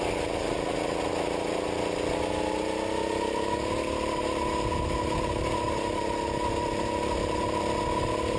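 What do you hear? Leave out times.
Racing go-kart engine heard from on board at speed, its revs rising and falling through the corners.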